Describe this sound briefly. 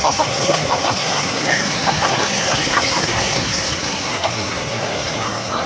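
Road traffic with motorcycle and car engines running and people's voices.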